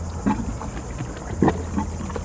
Entrelacs, France - côté lac
Glouglous dans des cavités de la berge en rochers et ciment. Véhicules de passage sur la RD991, avion. Bateaux sur le lac.
France métropolitaine, France, 22 July 2022, 12:35